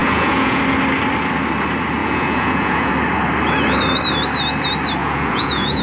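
Diesel engine of a semi-tractor running steadily at low revs as the tractor-trailer creeps around a tight bend. A high warbling whistle sounds twice near the end.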